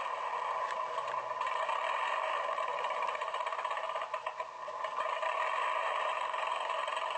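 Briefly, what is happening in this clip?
Piston aircraft engine of a WWI Albatros fighter running with a rapid, pulsing beat. It cuts in abruptly and dips briefly a few times as it runs.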